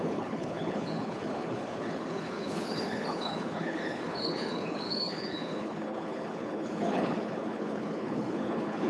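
London Underground 1973 Stock tube train running into the platform and braking to a stop on steel rails, with a steady rumble and several high squeals in the middle as it slows. A short sharp burst of noise comes about seven seconds in.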